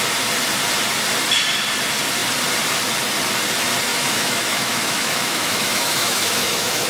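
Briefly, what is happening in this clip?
6FT-PA soybean grits milling machine running steadily: an even rushing noise with a faint steady hum in it.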